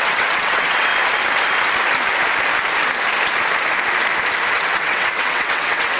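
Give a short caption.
Audience applauding steadily at the close of an orchestral piece.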